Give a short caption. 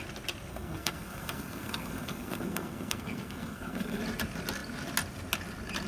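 Model railway train running on a curve: a steady low hum from the locomotive's small electric motor, with sharp clicks at irregular intervals as the wheels of the coach and goods wagons cross the rail joints.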